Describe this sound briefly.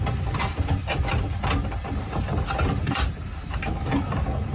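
Irregular clicks, taps and knocks of hands fitting wiring connectors and parts into the metal housing of an RV converter power center.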